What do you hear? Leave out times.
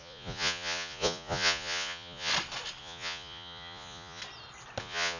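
Stunt scooter bouncing on a trampoline: an irregular series of sharp thumps and clatters as the deck and wheels land on the mat.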